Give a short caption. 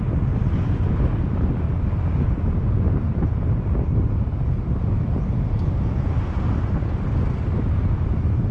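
Wind buffeting the microphone of a moving motorbike: a steady low rumble, with the bike's engine and road noise beneath it and a few brief swells along the way.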